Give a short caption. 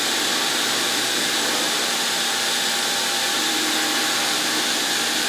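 Router table running with its shop-vacuum dust extraction.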